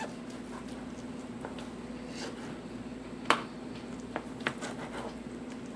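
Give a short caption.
Kitchen knife slicing through grilled chicken breast and knocking on a cutting board: scattered, irregular taps.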